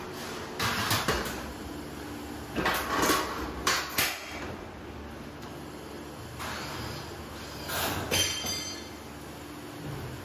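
Irregular knocks and clatter from interior drywall work, about half a dozen over the stretch, over a steady background hum. One knock about two-thirds through rings briefly like metal.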